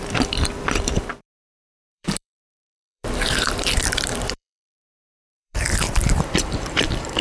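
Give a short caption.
Eating sounds of crunchy, crackly chewing and biting, as of macarons being eaten. They come in several separate stretches, each cut off abruptly by dead silence.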